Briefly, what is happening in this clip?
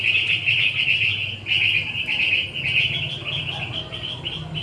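Birds chirping and calling steadily.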